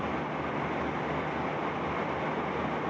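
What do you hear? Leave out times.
Electric commuter train running steadily, its wheel and running rumble heard from on board.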